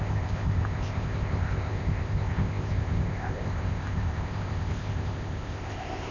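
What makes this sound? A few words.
truck engine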